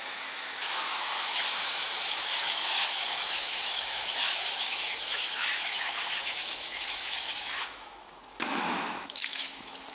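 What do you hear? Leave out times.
Car-interior detailing work.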